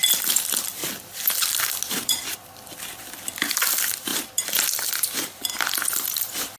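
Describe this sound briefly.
Slime being squeezed and pressed by hand: dense runs of sticky crackles and small pops.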